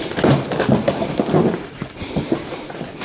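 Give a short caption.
Footsteps crunching and knocking over debris and broken boards scattered across the floor.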